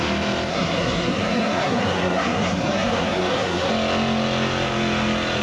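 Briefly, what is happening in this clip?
Gasoline engine of a 1960s Ford pickup running hard and steady under heavy load as the truck pulls a weight-transfer sled, its pitch wavering only slightly.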